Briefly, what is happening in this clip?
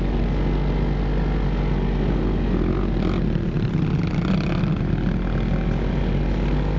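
Off-road vehicle engine running under way on sand, its pitch falling and climbing as the throttle is worked.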